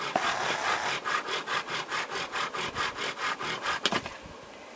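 Bow drill being worked for friction fire: the wooden spindle grinds in the hearth board with rapid, even back-and-forth strokes of the bow, then stops about four seconds in. The friction sheds hot wood dust and raises a small glowing ember at the spindle tip.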